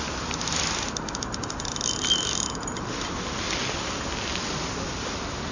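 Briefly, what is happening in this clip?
Fixed-spool reel on a feeder rod being wound while playing a hooked fish.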